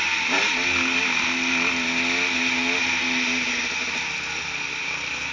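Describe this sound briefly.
Enduro dirt bike engine heard from the rider's own bike, revving up and easing off over and over as the throttle opens and closes and the gears change on a twisting trail.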